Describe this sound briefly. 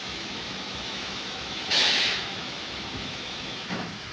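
French steam locomotive hissing steadily.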